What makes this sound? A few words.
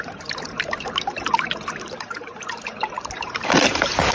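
water bottle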